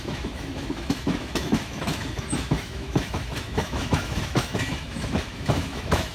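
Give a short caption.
Bangladesh Railway passenger carriage running along the track, a steady low rumble with frequent sharp clicks and clacks of the wheels over rail joints, heard from inside at an open window.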